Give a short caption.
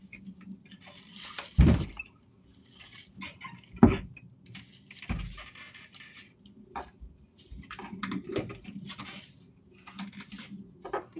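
Irregular sharp knocks, bangs and rattles from a front door being forced open by hand.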